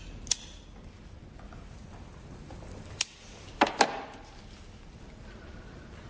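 Cigarette lighter being struck to light a cigarette: five sharp clicks, two near the start and three more about two and a half to three and a half seconds in, over a quiet room hush.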